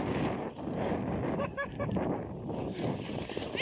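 A sled sliding fast down a snowy slope: a steady rush of snow scraping under the sled, with wind buffeting the microphone.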